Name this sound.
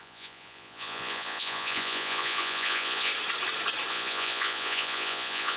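razor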